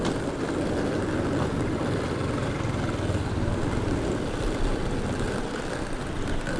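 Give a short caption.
Busy city street traffic, cars and motorbikes running past in a steady wash of engine and tyre noise.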